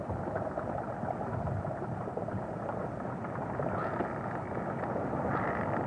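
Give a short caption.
Underwater sound of a submarine lava flow meeting seawater: a dense, steady crackling noise with a deep rumble beneath it.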